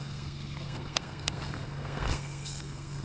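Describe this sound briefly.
Steady low hum of a boat motor running under a noisy background, with a few sharp clicks.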